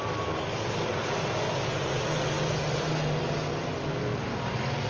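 Engines of a field of dirt-track stock cars racing around the oval, a steady, loud mix of engines at speed.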